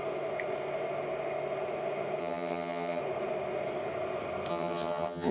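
Steady whir of a 3D printer's cooling fans, a Qidi Tech X-One2 running under its enclosure, with a low hum and a few faint ticks. It cuts off abruptly near the end.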